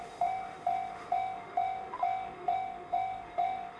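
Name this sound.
crossing bell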